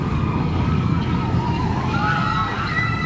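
Steel roller coaster running on its track: a steady low rumble with high, wavering wails over it that are loudest about two seconds in.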